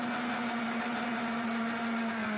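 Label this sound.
drone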